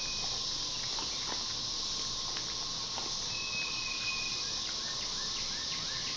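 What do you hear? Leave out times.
Insects calling steadily outdoors, with three flat, drawn-out whistles and a quick run of short rising chirps from birds, over faint scattered ticks.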